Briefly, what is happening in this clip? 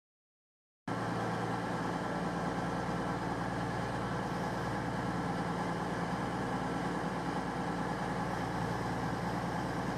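Class 222 Meridian diesel-electric multiple unit's underfloor diesel engines running steadily at the platform, with a hum of held low tones.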